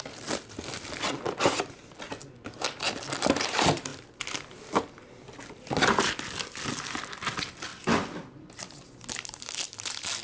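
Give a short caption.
Plastic wrapping and foil trading-card packs crinkling and tearing in irregular bursts as a card box is unwrapped and opened.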